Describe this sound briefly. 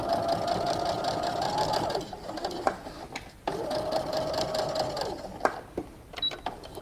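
Baby Lock sewing machine top stitching.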